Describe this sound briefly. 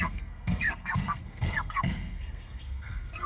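Chickens clucking: a quick string of short calls.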